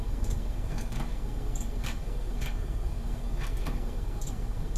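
Computer mouse clicking: about a dozen light, sharp clicks at irregular intervals, over a steady low electrical hum.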